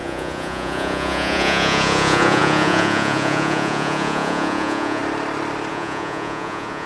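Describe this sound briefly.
A motor vehicle driving past.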